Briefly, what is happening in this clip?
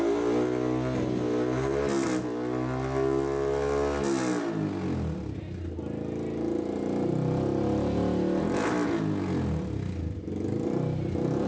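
Yamaha R15 V3's 155 cc single-cylinder engine, breathing through an aftermarket MIV exhaust, revved at a standstill.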